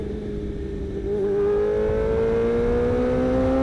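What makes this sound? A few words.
motorcycle exhaust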